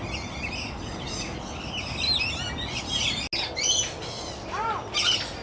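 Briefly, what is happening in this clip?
Many birds chirping and squawking at once: a dense, continuous flock chatter of high calls.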